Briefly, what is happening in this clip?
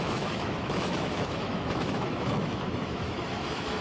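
High-rise building collapsing in an explosive demolition: a continuous, heavy rushing rumble of falling concrete and debris.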